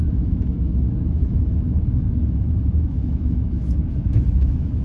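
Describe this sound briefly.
Car driving on city streets, heard from inside: a steady low rumble of engine and tyre noise, with a few faint ticks now and then.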